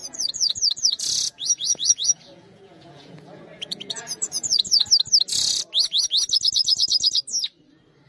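Goldfinch singing: two bursts of rapid, high twittering notes, each with a short harsh buzzy note, separated by a brief pause. The second burst ends in a fast trill of about ten notes a second before stopping just before the end.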